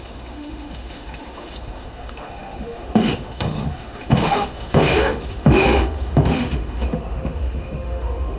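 Kitchen tap water running and splashing over a cutting board as raw sea squirt flesh is rinsed by hand. There are five or six loud splashing surges in the middle.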